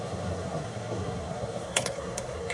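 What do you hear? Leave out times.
A handful of light, scattered clicks as an Allen key snugs down the scooter's brake caliper mounting screws, over a steady background hum.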